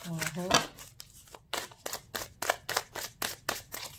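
Tarot cards shuffled by hand: a quick run of crisp card slaps, about five a second, from about a second in. Near the start there is a brief voiced sound from the reader.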